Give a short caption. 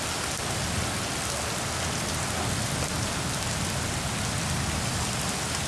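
Heavy rain falling steadily as an even hiss.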